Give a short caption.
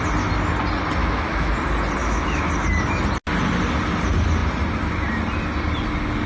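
A steady low rumble of outdoor ambience.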